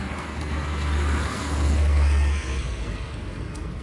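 A car passing by on the street, its tyre and road noise swelling to a peak about two seconds in and fading away, over a low wind rumble on the microphone.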